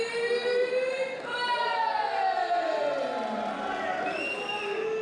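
A voice drawn out in long held notes, sung or called, one note sliding steeply down in pitch about two seconds in.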